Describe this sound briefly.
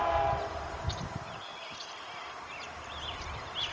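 Horn of the lead Canadian Pacific GE AC4400CW diesel locomotive sounding two long, steady chord blasts for a grade crossing as the freight approaches, with the diesels' low rumble underneath. Birds chirp between the blasts.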